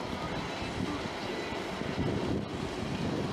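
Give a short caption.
Steady wind rushing over the microphone, with road noise from a slowly moving Hyundai i20, heard from inside the car.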